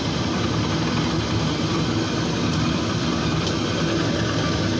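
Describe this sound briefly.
Steady rumble and hiss of a large steamer pot boiling hard over a gas flame, with a few faint clicks.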